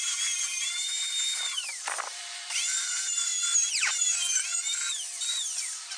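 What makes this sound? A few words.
router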